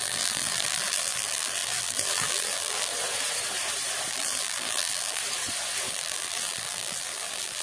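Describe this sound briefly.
Onion and garlic paste sizzling as it fries in hot oil in an aluminium kadai, stirred and scraped with a metal spatula.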